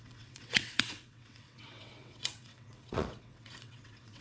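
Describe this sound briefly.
Small hard clicks and ticks of plastic rings and clips being pried with pliers and worked loose by hand on the neck of a projection TV's picture tube.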